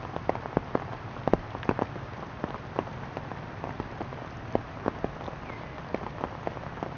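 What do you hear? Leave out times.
Rain falling, with irregular sharp drops hitting nearby surfaces over a steady hiss.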